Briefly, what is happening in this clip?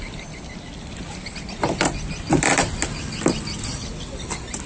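A heavy rusty steel plate being lifted off a boat and carried.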